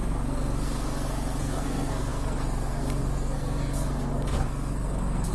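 Diesel bus engine idling steadily, heard from inside the passenger cabin, with a few faint clicks and rattles.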